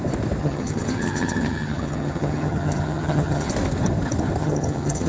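Vehicle on the move: steady engine and road noise with scattered light rattles.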